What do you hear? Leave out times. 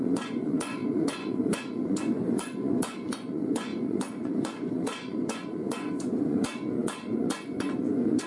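Hand hammer striking a red-hot steel file on an anvil in a fast, even run of blows, over the steady rushing noise of a gas forge burner.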